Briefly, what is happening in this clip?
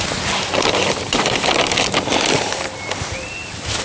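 Hands handling potted plants and compost.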